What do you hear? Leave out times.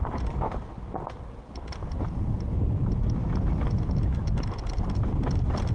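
Mountain bike descending a bumpy dirt trail: wind buffeting the microphone with a low rumble, over a constant rattle and knocking of the bike and tyres across the rough ground.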